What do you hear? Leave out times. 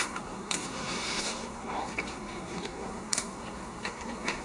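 Close-up crunchy chewing of a triangle kimbap pressed crisp in a waffle maker.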